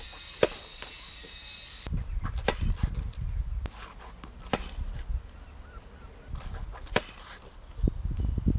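Tennis ball being struck by a racket and bouncing on the hard court: several sharp pops a second or two apart. Wind buffets the microphone with a low rumble from about two seconds in.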